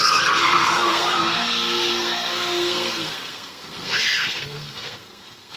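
BMW 5 Series saloon doing a burnout in circles: the engine is held at high revs while the spinning rear tyres squeal and skid on asphalt. The sound fades over the last couple of seconds, with a brief swell partway through.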